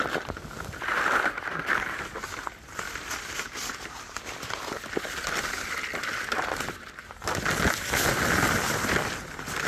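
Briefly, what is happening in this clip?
Irregular rustling and scraping of a coiled bundle of black plastic drip line tubing being handled and carried close to the microphone, swelling and fading in loudness.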